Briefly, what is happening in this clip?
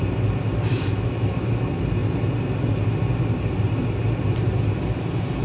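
A pot of pork belly broth on an electric stovetop coming to a rolling boil.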